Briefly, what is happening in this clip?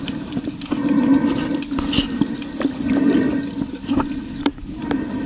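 Water sloshing and gurgling close around the microphone, over a steady low hum, with scattered sharp clicks and knocks.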